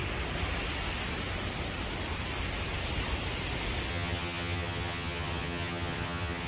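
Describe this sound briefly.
Steady, even rushing noise with a low rumble underneath, holding level throughout with no distinct events.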